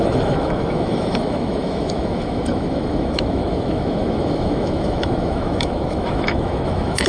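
Steady rush of sea surf washing over a sandstone rock ledge, with wind on the microphone and scattered light clicks. Near the end comes a brief, louder sound that falls in pitch.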